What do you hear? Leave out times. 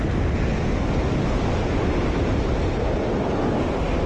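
Loud, steady wind noise buffeting the microphone over breaking ocean surf.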